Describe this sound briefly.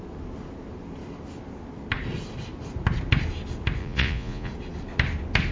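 Chalk writing on a chalkboard, faint.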